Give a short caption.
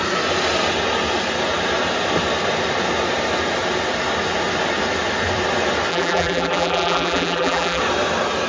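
Vacuum cleaner running steadily, air rushing through its hose and nozzle as the nozzle is moved over a tiled floor.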